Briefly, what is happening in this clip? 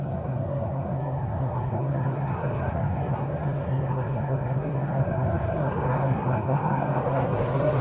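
Diesel freight train hauling double-stack container cars.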